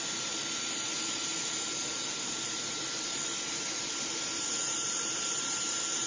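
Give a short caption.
Skin air cooling machine running steadily, blowing chilled air through its hose: an even rush of air with a thin, steady high tone in it.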